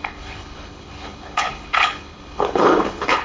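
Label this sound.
power drill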